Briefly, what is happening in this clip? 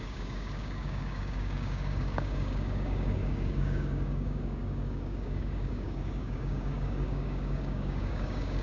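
Engine of an International utility truck idling steadily.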